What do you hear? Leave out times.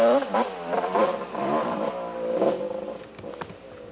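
Yamaha YZ250 two-stroke dirt bike engine revving up and down, its pitch climbing and dropping as the throttle is worked.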